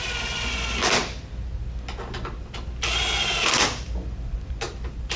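Small cordless power tool with a 12 mm socket driving bolts into a CVT transmission case: twice a steady motor whine for about a second, each ending in a short loud burst as the bolt runs down and seats.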